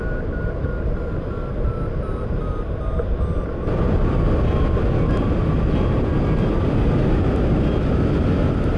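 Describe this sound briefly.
Steady rush of wind over the camera microphone as the hang glider flies, with two brief dips.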